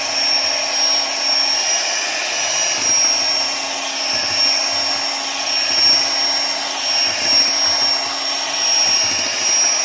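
Electric hand mixer running steadily with a constant high-pitched whine, its beaters whipping cream.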